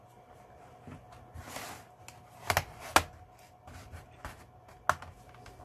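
Hands handling a laptop's plastic base cover: a short rustle, then two sharp clicks close together and one more a couple of seconds later.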